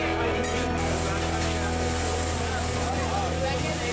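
Several people talking over a steady, loud low hum.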